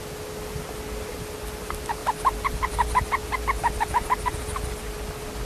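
Syrian hamster making a faint, rapid run of short squeaks, about five or six a second for some three seconds, as she sniffs. It is an odd squeak that comes with her sniffing, with no sign of injury or trouble breathing behind it.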